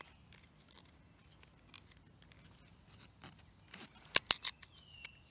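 Leatherman C33X folding knife blade cutting a notch into a wooden stick: scattered light cuts and scrapes, with a cluster of three or four sharper cuts a little after three and a half seconds in.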